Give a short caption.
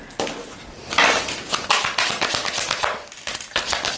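A deck of tarot cards shuffled by hand: soft sliding and rustling of cards.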